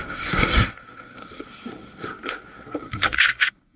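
Clothing and a chest-mounted camera harness being handled right at the microphone: a rustle in the first second, then a quick run of about four loud scraping strokes a little over three seconds in, and one short scrape near the end.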